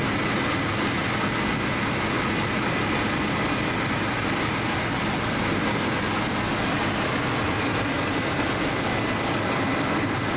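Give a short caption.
Steady drone of a Bell 407 helicopter heard inside the cabin in cruising flight: main rotor and turboshaft engine running evenly, with a thin, steady high whine over the low drone.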